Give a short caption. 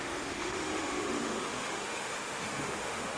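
A car driving past close by.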